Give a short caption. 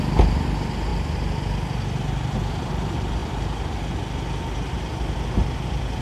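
Low, steady rumble of a motor vehicle's engine running close by, with a couple of short knocks.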